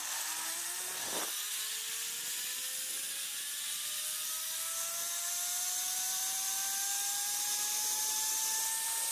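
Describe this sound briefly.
Zipline trolley's pulley wheels running along the steel cable.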